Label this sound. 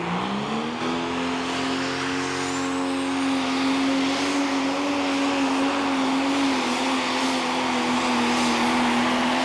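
tractor engine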